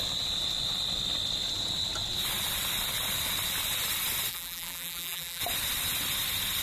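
Water poured in a stream into a hot wok of pork curry masala: a steady rushing hiss that starts about a third of the way in, over a steady high-pitched chirring.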